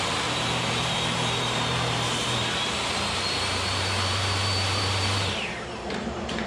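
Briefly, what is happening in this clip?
Portable table saw running and ripping a wooden part.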